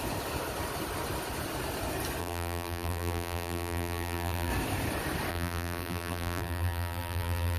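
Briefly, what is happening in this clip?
Range Rover Sport's 4.2-litre supercharged V8 idling steadily, with engine flush circulating in the oil.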